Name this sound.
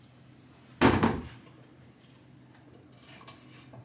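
water tap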